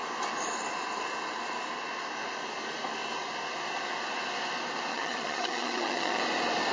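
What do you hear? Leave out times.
Diesel engines of railway maintenance-of-way machines running steadily as the machines roll past on the track.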